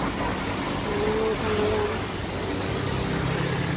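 Steady low hum of a motor vehicle's engine, getting louder about three seconds in, with two short higher tones between one and two seconds in.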